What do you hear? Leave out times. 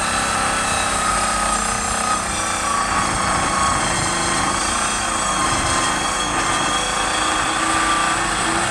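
Hilti SCM 22-A cordless metal-cutting circular saw running under load, cutting through 32 mm steel rebar: a steady, even sawing noise with a few thin high tones.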